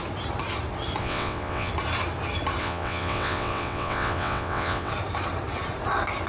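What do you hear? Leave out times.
Wooden spoon stirring and scraping stir-fried vegetables and chicken around an aluminium wok.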